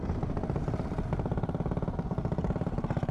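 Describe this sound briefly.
Mini bike's small single-cylinder engine running under way.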